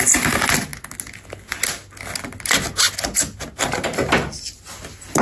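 Irregular light clicks and taps of handling noise, a dozen or so scattered through with short gaps, from a hand and the phone moving about the turfed deck edge.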